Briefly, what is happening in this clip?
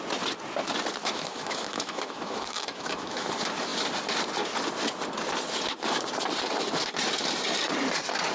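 Irregular small clicks, knocks and clinks of objects being handled.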